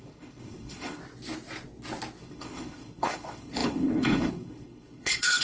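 Spinach leaves rustling as they are pushed into a plastic blender jar. A heavier knock comes about four seconds in, then two sharp clinks of a metal spoon against the jar about five seconds in.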